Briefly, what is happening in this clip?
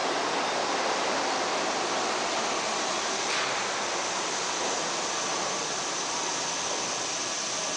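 New York City Subway train running past along the station platform: a steady loud rumble and clatter of steel wheels on the rails, with faint high wheel-squeal tones now and then.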